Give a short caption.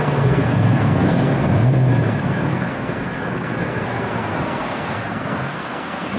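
Muscle-car engines, among them a Chevy Nova and a Ford Shelby GT500 Mustang, accelerating hard one after another, the pitch rising again and again as each car revs up through the gears.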